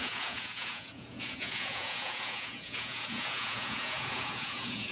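Plastic bag of granulated tapioca rustling and crinkling steadily as it is handled and opened.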